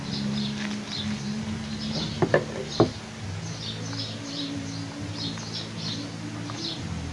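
Plastic speed cube (Yuxin Little Magic) being turned by hand, giving a few sharp clicks about two and a half seconds in. Faint high chirping repeats throughout over a low steady hum.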